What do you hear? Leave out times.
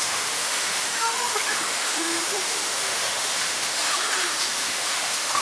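Floodwater flowing fast and splashing: a steady rush of water.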